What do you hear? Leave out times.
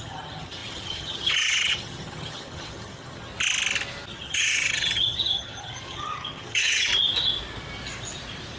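Caged murai air singing.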